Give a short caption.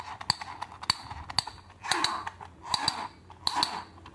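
Plastic toy pistol being handled, its hard plastic parts clicking and clacking in a quick, uneven string.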